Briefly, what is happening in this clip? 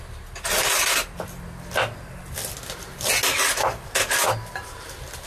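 Metal serving spoons knocking and scraping against a glass bowl and metal pots and trays while rice is dished out. There are many sharp clinks, with a few longer scrapes between them.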